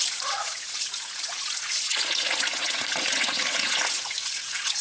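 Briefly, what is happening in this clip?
A thin stream of water from a hose pours and splashes steadily into a metal basin of water while hands rub and rinse freshwater mussels in it.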